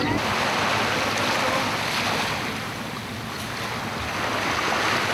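Small waves washing up onto a sandy beach in slow surges that swell and ease every few seconds, with a little wind on the microphone.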